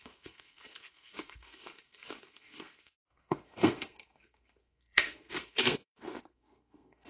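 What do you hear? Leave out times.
Cardboard box parts and packaging of a Pokémon Vivid Voltage Elite Trainer Box handled with gloved hands: crinkling, rustling and short scrapes.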